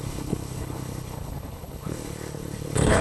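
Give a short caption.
Motorcycle engine running steadily while riding.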